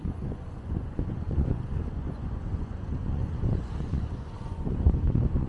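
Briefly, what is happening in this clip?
Steady road traffic noise from cars passing on a multi-lane road alongside.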